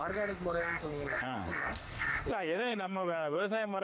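A man speaking, with short bird calls repeating about every half second in the background over the first two and a half seconds.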